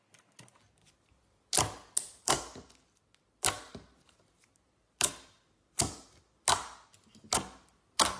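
Glossy metallic slime pressed and poked by hand, giving a series of about nine sharp pops and clicks, each fading quickly. Faint small clicks come before the louder pops begin.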